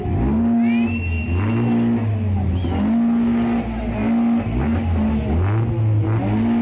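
Tuned Honda Civic's engine revved hard and held high again and again, about five times, with short drops between, loud.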